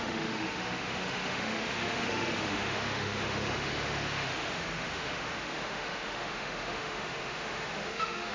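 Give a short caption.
Propane engine of a 2012 Nissan 5,000 lb forklift running.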